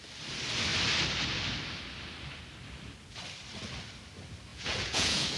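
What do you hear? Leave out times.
Thunder rumbling.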